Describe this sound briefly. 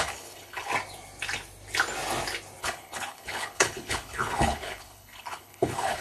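Raw chicken pieces squelching as they are stirred and turned through a wet spice marinade in a metal bowl, with a few sharp clinks of a metal spoon against the bowl.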